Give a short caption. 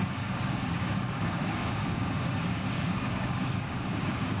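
John Deere 9560STS combine harvester running steadily under load while harvesting corn, an even drone of engine and threshing machinery, mixed with a tractor running alongside.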